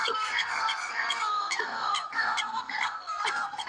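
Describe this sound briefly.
Played-back bird lure recording: a dense, unbroken chorus of many overlapping bird calls, short repeated notes that bend in pitch.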